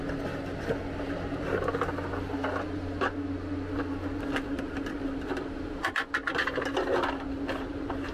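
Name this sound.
treat jar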